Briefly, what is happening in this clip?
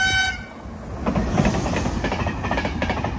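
A passenger train running through a station. A rumble builds, with a rising whine.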